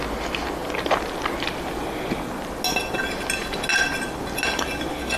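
A metal fork clinking and scraping against a ceramic pasta bowl as spaghetti is twirled, with a run of sharp, ringing clinks starting about three seconds in. Faint chewing comes before that.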